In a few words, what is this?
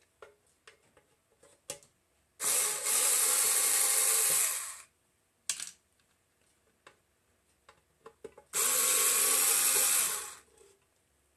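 cordless screwdriver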